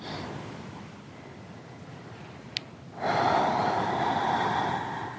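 Slow, audible breathing during a yoga forward fold: a soft inhale starting about half a second in and fading, then a longer, louder exhale from about halfway that fades out near the end. A brief click comes just before the exhale.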